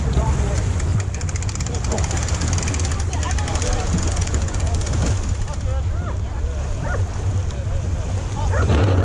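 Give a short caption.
An engine running at a low, steady rumble, with people talking faintly in the background.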